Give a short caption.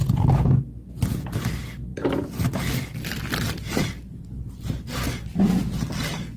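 Kitchen knife slicing raw red and green bell peppers into strips on a wooden cutting board.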